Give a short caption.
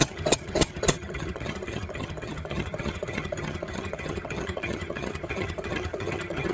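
Lister CS-clone single-cylinder diesel engine running at low speed.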